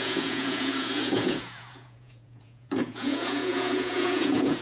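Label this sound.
cordless screwdriver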